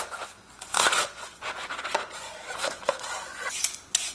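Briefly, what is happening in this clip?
Kitchen prep sounds: runs of sharp knife chops on a cutting board, mixed with clinks of dishes and utensils.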